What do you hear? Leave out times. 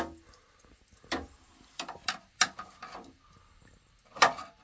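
Irregular clicks, knocks and clinks of hand tools and parts being handled while working on a Navien water heater.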